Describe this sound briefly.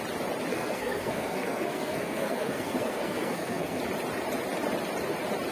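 A shallow rocky stream flowing steadily over stones in small riffles, an even, unbroken rush of water.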